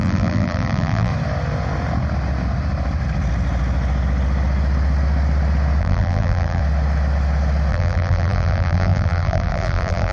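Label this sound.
aircraft engine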